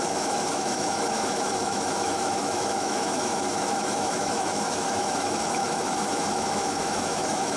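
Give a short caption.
Hotpoint Aquarius WML540G washing machine topping up with water after sensing the load size, a steady rushing hiss through the inlet valve.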